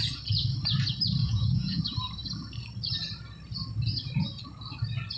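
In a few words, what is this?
rooster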